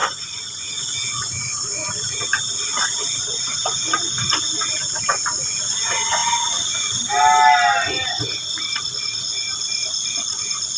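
Night insect chorus: steady high-pitched trilling from several insects, one of them chirping in a regular pulse about three times a second. A brief wavering call cuts in about two-thirds of the way through, with a few faint clicks along the way.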